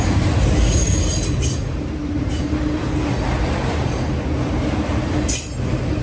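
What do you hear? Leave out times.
Freight train of auto-rack cars rolling past close by: a steady rumble of steel wheels on rail, broken by several brief high-pitched wheel squeals.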